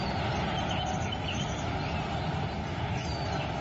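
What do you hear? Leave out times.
A distant low rumble slowly dying away.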